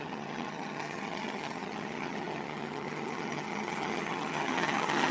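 A small go-kart running on the asphalt, a steady motor-and-wheel noise that grows louder near the end as the kart comes closer.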